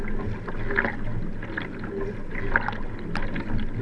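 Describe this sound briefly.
Sprint kayak under racing pace: water rushing along the hull and the paddle blades splashing in and out in a steady, rapid stroke rhythm, heard from a camera on the rear deck.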